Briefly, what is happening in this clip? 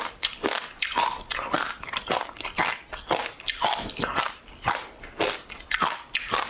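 Frozen passion fruit pulp and seeds being bitten and chewed, a dense, irregular run of sharp icy crunches and cracks.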